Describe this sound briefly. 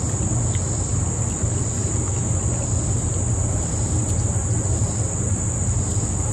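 Insects chirring in a steady, unbroken high-pitched drone, over a low steady rumble.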